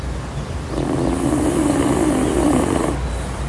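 A sleeping dog snoring: one long snoring breath lasting about two seconds, starting about half a second in, over a steady low rumble.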